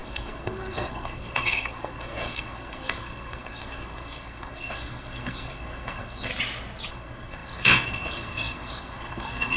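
Metal spoons clinking now and then against ceramic plates during a meal, mostly faint, with one clink about one and a half seconds in and a sharper, louder one near the end.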